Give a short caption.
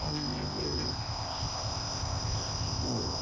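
Honeybees buzzing around an open hive, a steady low hum, with a constant high-pitched insect trill behind it.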